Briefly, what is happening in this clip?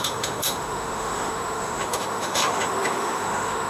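Scattered sharp clicks and clinks of a hand tool on metal at a riding mower's engine.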